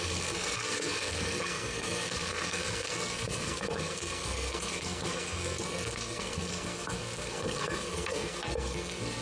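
Minced garlic sizzling in hot oil in a pressure cooker pot as it is sautéed toward golden brown, stirred with a wooden spatula that scrapes and clicks against the pot now and then.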